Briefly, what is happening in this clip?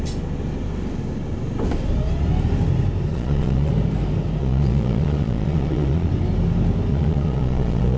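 Volvo B5TL double-decker bus's four-cylinder diesel engine heard from inside the moving bus, with road noise, its pitch sliding down and up as it changes speed.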